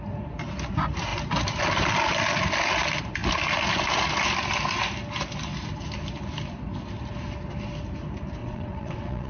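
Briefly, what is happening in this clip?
Close-up eating sounds: chewing with small scattered mouth clicks.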